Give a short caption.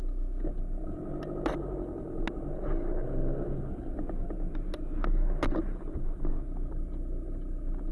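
Tuned Seat Ibiza TDI turbodiesel engine idling, with the engine speed wavering slightly, heard from inside the cabin. A few sharp clicks come through over it.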